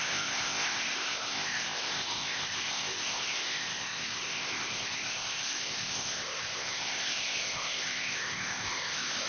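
Several small firework tubes burning on a concrete floor, spraying sparks with a steady hiss.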